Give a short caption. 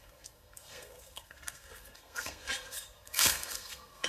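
A steel cleaver knocking, scraping and clacking on a plastic cutting board in scattered single strikes.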